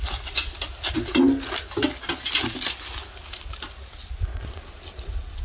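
Dry twigs and branches of a quince tree rustling and crackling in irregular light clicks as a hand reaches in to pick the fruit, with one short louder sound about one and a half seconds in.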